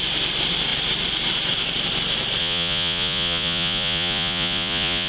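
Engine-driven dry coffee huller running steadily while hulling dried coffee, a constant loud machine noise with a strong high hiss.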